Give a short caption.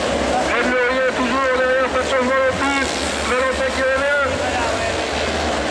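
Autocross race cars' engines running and revving on the dirt circuit, with a steady low hum under them and a voice talking over it.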